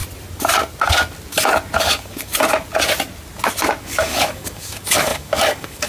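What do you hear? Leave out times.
Foam Nerf Elite darts being pushed one at a time into a plastic Nerf Sonic Ice clip magazine.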